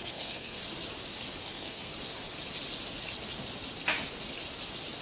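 Kitchen faucet running steadily into the sink while hands are washed under the stream.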